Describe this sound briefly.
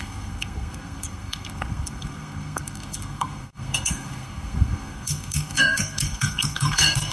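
Metal fork beating raw eggs in a ceramic bowl: a few scattered taps against the bowl.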